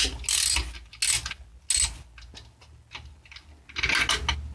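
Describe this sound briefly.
Socket ratchet fitted with a 6mm Allen bit clicking in short, irregular runs as it backs out the bolts holding the turbo heat shield on a VW 1.8T engine.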